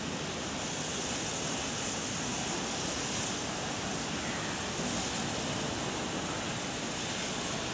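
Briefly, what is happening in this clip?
Steady rushing hiss of the 1873 SLM cogwheel steam locomotive No. 7, with its vertical boiler, working uphill toward the level crossing. It grows gradually louder as it approaches.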